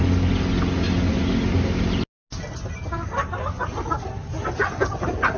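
A steady low hum for about two and a half seconds that cuts off abruptly. Then Kadaknath chickens clucking in short, scattered calls.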